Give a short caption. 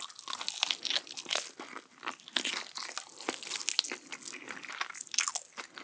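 A person biting and chewing crunchy food close to the microphone: dense, irregular crackling crunches with no break.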